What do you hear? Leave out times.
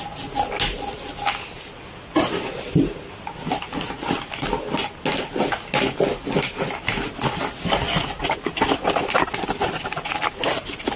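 Small foam paint roller rolling wet yellow paint onto a cardboard birdhouse and being loaded in a plastic tub: a faint, sticky crackle of many small clicks and taps.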